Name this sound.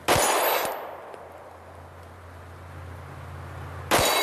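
pistol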